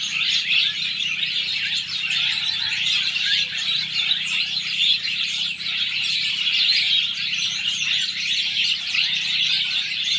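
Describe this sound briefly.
A flock of small birds twittering together in a continuous, dense high chatter.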